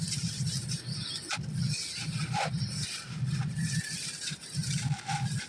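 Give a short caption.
Hands crushing and crumbling a dried red sand-and-dirt chunk over loose red gravel.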